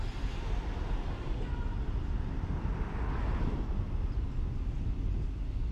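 A car driving along a town street: steady low rumble of road and wind noise, with other traffic swelling briefly near the middle.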